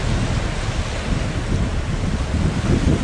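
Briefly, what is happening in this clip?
Wind buffeting the microphone in uneven gusts over a steady rushing noise.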